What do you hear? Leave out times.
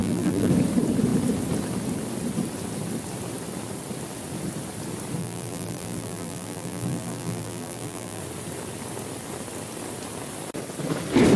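Steady heavy rain with rolling thunder. Three peals.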